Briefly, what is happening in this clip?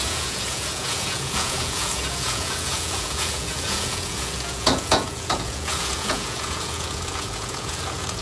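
Beaten egg and rice frying with a steady sizzle in a hot steel wok as a metal ladle stirs and scrapes it.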